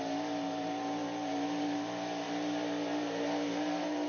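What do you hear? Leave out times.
Modified gasoline pickup truck engine held at high revs under full load while pulling a weight-transfer sled.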